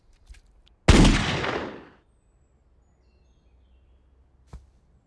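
A single pistol gunshot about a second in: a sharp, loud crack whose tail dies away over about a second. A few faint clicks come before it, and a short knock comes near the end.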